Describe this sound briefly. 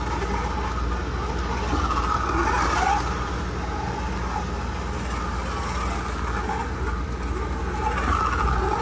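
1:24-scale Eldon Studebaker Commander slot car running laps, its small electric motor whining and the car rattling along the slot.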